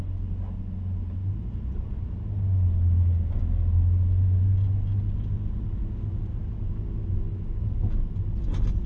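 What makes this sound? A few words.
car engine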